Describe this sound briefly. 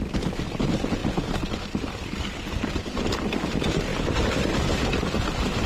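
Mountain bike descending a rough dirt trail: tyres crunching and rattling over stones and roots, with wind rushing over the microphone. The noise surges and dips with the terrain, with many small knocks.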